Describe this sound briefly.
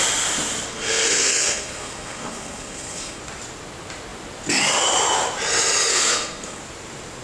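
A man breathing hard through nose and mouth while straining to bend a steel wrench by hand.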